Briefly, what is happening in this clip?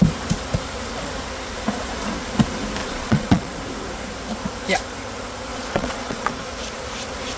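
A honeybee swarm buzzing steadily around an open hive box as it is tipped in from a bucket, with several sharp knocks of equipment.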